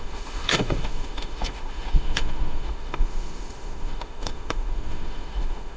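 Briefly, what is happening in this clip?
Small hand-work clicks and knocks of plastic and metal parts at a Fiat Ducato's steering-wheel hub as it is taken apart. The clicks come irregularly.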